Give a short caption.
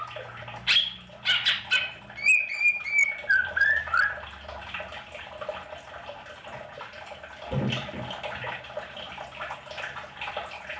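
Green leafbird (cucak ijo) singing.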